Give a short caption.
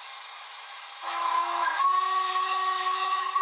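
Sampled steam locomotive whistle from a Hornby DCC sound-fitted model of the LMS 'Duchess of Montrose'.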